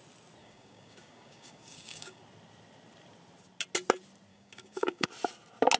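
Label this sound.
soda can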